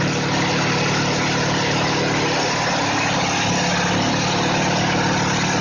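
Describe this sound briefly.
Freshly rebuilt large turbo diesel engine running on test with a steady drone.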